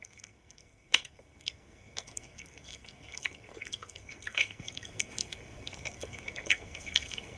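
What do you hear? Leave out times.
Close-miked ASMR mouth sounds.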